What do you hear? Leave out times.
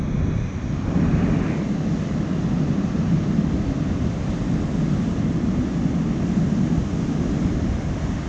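Surf breaking and washing over a rocky, sandy shore, with wind buffeting the microphone.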